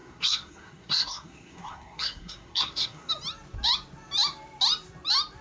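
A child making a rapid string of short, high-pitched squeaks with the voice, imitating a guinea pig. The squeaks come faster after the first second or so.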